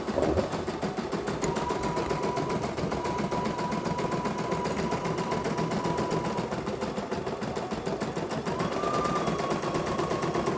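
CNY E900 computerized embroidery machine stitching at a fairly high speed, its needle running in a fast, even patter, with a thin whine that comes and goes twice. It is running smoothly.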